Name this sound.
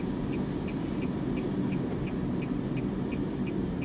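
turn signal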